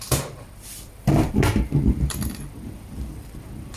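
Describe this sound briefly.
Scattered light clicks, taps and rustling from hands handling a small metal pen-style toothpick gun and toothpicks.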